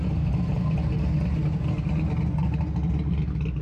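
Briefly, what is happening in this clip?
Engines of classic cars and hot rods running at a slow crawl, a steady, deep exhaust note with no hard revving.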